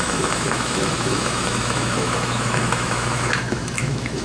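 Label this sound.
e-cigarette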